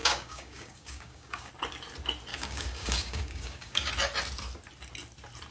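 Forks scraping and clicking against a serving tray of taco salad as two people dig in, with irregular crunches from the tortilla chips.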